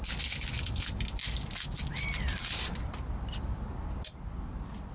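Hands working a flexible bivvy-light holder that still has its plastic film on: a run of rustling and scraping handling noises, then one sharp click about four seconds in.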